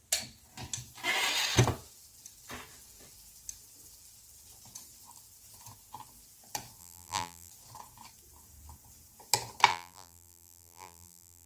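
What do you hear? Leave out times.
Wooden skewer poking and tapping at cracked, half-melted M&M's candies on a waffle iron plate: scattered sharp clicks and light taps.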